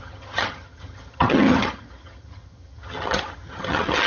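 A cardboard box being knocked and pushed about on a tile floor by a cat: a light knock, then a loud thud about one and a half seconds in, then scraping and rustling near the end.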